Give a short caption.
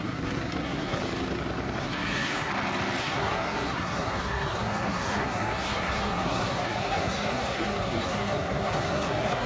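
Bell UH-1H Huey helicopter running loud: the rapid, even chop of its two-blade main rotor over the steady drone of its Lycoming T53 turbine.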